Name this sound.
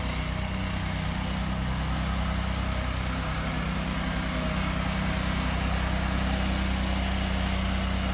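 engine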